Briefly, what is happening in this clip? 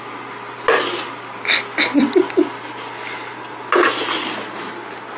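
Plastic cup knocking and clattering on a hardwood floor as a cat pushes it around with its head inside.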